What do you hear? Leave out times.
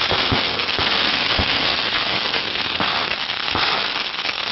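Raptor (S6037B) firework firing: a dense, steady crackling with scattered sharp pops.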